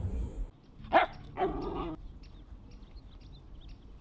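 A short rushing noise, then a dog barking twice, about a second in and again half a second later. Faint bird chirps follow.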